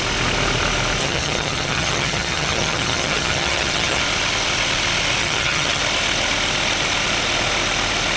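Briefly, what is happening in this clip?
Helicopter in flight with its doors off: steady engine and rotor noise with several constant tones, mixed with wind rushing through the open cabin.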